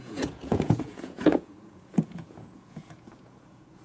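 Handling noise as an AEG ST500 jigsaw is lifted out of its cardboard box and set down: a run of light knocks and rustles, the loudest about a second and a half and two seconds in, then a few faint ticks.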